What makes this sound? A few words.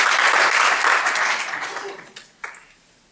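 applause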